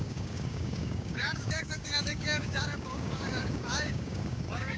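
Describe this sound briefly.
A passenger vehicle's engine drones steadily as it drives, heard from inside the crowded open-sided cabin.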